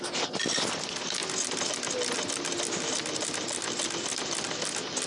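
Hand ratchet clicking in a fast, continuous run of small clicks as an 8 mm bracket bolt on a secondary air injection pump is tightened.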